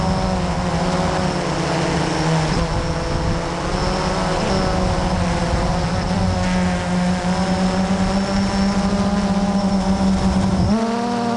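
Electric motors and propellers of a radio-controlled drone whining steadily, the pitch drifting as the throttle changes and rising sharply about ten and a half seconds in, with wind rush on the onboard camera's microphone.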